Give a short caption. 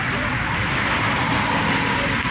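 Hens pecking at pieces of yellow jacket nest comb on asphalt.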